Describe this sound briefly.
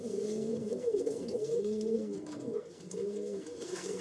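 Several domestic pigeons cooing continuously, their rising-and-falling coos overlapping at different pitches, with scattered sharp ticks among them.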